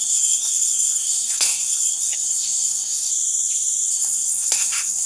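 Steady, high-pitched chorus of rainforest insects, with two sharp clicks, about one and a half seconds in and again near the end.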